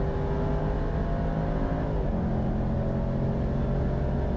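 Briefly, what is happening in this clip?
Jaguar F-Pace SVR's supercharged 5.0 V8 accelerating hard at full throttle, heard from inside the cabin.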